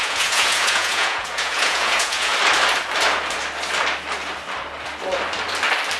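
Thin plastic Twister game mat crinkling and rustling loudly as it is unfolded and shaken out, a dense run of sharp crackles.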